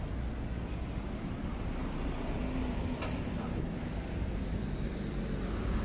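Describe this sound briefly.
Street traffic.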